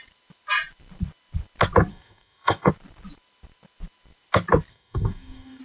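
Computer mouse clicks picked up by the microphone: three pairs of short, sharp clicks, each a press and release, about a second apart. A faint steady hum starts about five seconds in.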